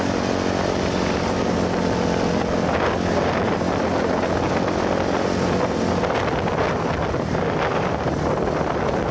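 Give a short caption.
Enduro motorcycle engine running steadily as the bike rides along a dirt field track, with wind noise on the microphone.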